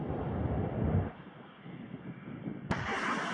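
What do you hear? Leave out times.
Truck-mounted multiple rocket launcher firing.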